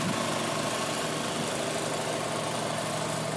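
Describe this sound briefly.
Small portable generator engine running steadily at a constant speed, with a few light knocks along the way.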